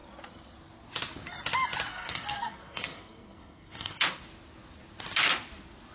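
Airsoft guns firing: scattered sharp cracks, with one shot, then a quick run of about five, then single shots a second or so apart, the last two the loudest.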